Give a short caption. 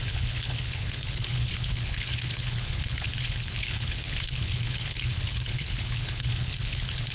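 Wood fire crackling in a fireplace: a constant dense patter of small pops and snaps over a steady low rumble.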